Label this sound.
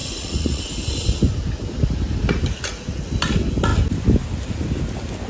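spoon and plate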